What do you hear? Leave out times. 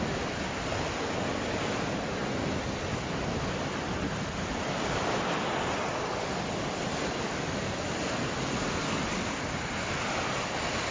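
Heavy surf breaking and rushing, with wind buffeting the microphone, in a loud, steady wash of noise.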